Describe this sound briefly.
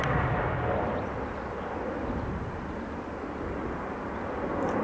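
Boeing 787 Dreamliner's turbofan engines as the airliner flies past low.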